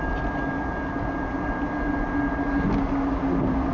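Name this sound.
train horn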